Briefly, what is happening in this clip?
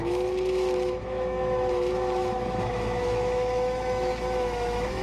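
Skid steer engine and hydraulics running steadily at high revs while plowing snow, with a constant whine.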